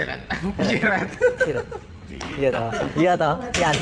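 Men talking and chuckling.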